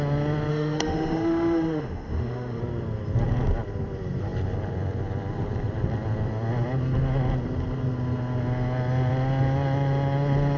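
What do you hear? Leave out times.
Onboard sound of a two-stroke racing kart engine at high revs under racing load.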